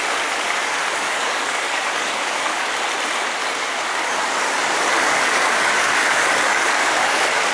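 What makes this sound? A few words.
river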